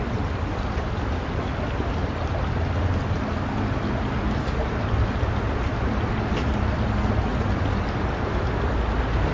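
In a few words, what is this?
creek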